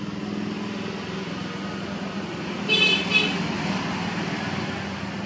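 Street traffic: a motor vehicle engine running steadily, with a short, high horn toot about two and a half seconds in.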